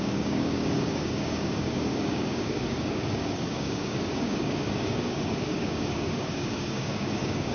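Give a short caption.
Özsu seed dryer running while drying seed pumpkin seeds: a steady, loud, even rush of machine noise with a low hum underneath, as its rotating stirrers turn through the bed of seeds.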